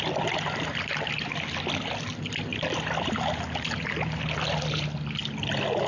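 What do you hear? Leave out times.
Paddle strokes from an inflatable kayak: the blades dip and water trickles off them in a few soft splashes, with light clicks, over a low steady hum.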